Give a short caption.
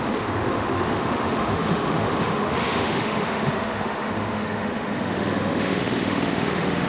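A Class 170 Turbostar diesel multiple unit runs in and brakes to a stop, with several hisses of air from the brakes.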